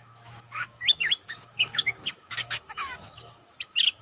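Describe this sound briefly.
Stripe-throated bulbul, a caged decoy used to lure wild bulbuls, calling in rapid, busy runs of short chirps and whistles with only brief pauses.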